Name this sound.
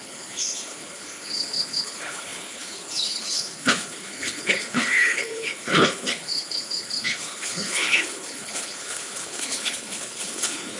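bird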